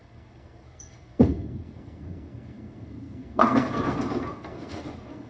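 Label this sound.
bowling ball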